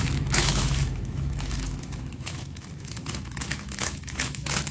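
Plastic chips packet crinkling as it is handled and pressed through a battery-operated mini heat sealer: one louder crinkle about half a second in, then lighter crackling.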